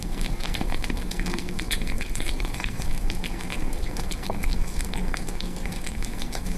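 Ragdoll kitten eating hungrily: quick chewing and lip-smacking, close up, a stream of small wet clicks several times a second.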